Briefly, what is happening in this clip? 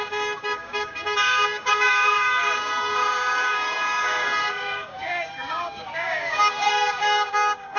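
Several car horns honking at once in long, steady blasts and shorter toots as cars drive slowly past.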